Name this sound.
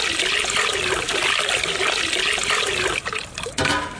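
water pouring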